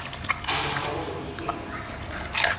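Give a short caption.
Giant panda biting and crunching pieces of raw carrot, a series of irregular crisp crunches with a few louder bites.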